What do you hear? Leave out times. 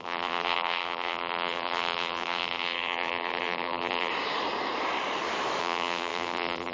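Surf washing onto a sandy beach, with wind on the microphone.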